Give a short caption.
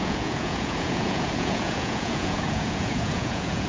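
Ocean surf breaking on a sandy beach, a steady rushing noise with wind on the microphone.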